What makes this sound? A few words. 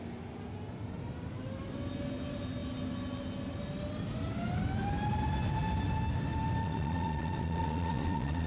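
jet engine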